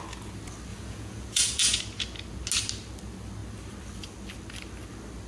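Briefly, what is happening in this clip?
Small plastic cosmetic and glitter containers being handled and opened over a bowl of clear slime glue: a scattering of short clicks and rustles.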